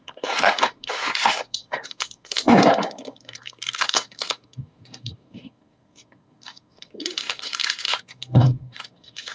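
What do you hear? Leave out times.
Plastic wrap and card packaging being torn open and crinkled by hand, in irregular bursts with short pauses, as a sealed box of trading cards is opened. A few soft knocks of the box being handled.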